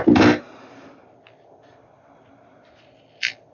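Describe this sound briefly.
Paper and tape handling on a craft table: tape pulled off a roll and torn, and paper pieces rustled, pressed down and set aside, in short separate bursts.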